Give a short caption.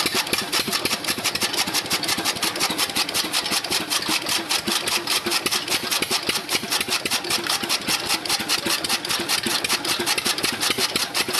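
12 hp single-cylinder stationary diesel engine running steadily with a rapid, even beat, belt-driving a chaff cutter that is chopping green fodder.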